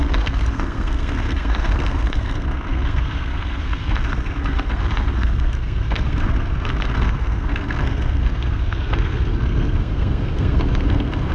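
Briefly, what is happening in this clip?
Mountain bike tyres rolling fast over loose gravel on a descent, with steady wind rumble on the bike-mounted action camera's microphone and scattered clicks and rattles from stones and the bike.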